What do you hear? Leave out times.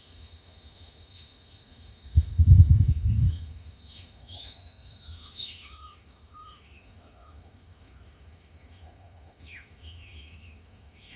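A steady high-pitched insect chorus with scattered bird chirps.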